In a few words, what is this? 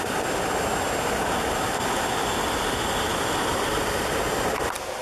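zoom motor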